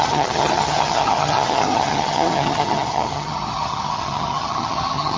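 Model steam locomotive and its train running past on the layout track: a steady whirring of motor and wheels that eases off about three and a half seconds in as the train moves away, leaving a thin steady whine.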